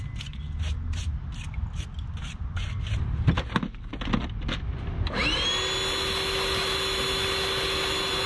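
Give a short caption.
Metal being worked by hand: a run of sharp clicks, knocks and scrapes as the rusted brake dust shield is broken away.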